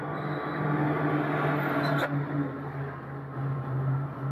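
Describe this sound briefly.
Trucks and cars passing on a hill road, their engines and tyres swelling and fading.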